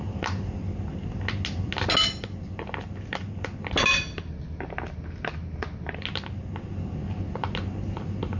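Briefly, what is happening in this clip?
Foil sachet crinkling as it is torn open and shaken out over a bowl of noodles.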